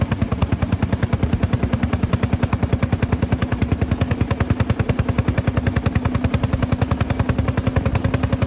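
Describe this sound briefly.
Pampa T01 tractor's single-cylinder two-stroke hot-bulb engine (a Lanz Bulldog design) running under way, a rapid, even stream of sharp exhaust beats from its upright stack.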